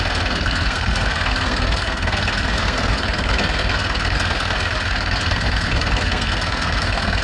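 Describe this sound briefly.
Tractor engine running steadily with a rapid low throb, powering a round-bale wrapper as it turns a bale and wraps it in film.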